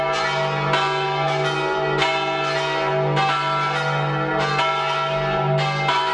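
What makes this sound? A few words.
church bell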